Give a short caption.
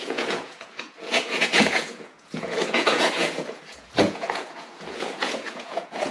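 Cardboard box being unpacked by hand: its printed sleeve slid off and its flaps pulled open, with continuous irregular rustling and scraping of cardboard and a few sharper knocks.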